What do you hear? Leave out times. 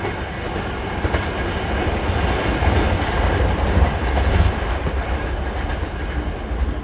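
LHB passenger coaches of an express train passing close at speed: a dense rush of wheel-on-rail noise with rapid clickety-clack over the rail joints.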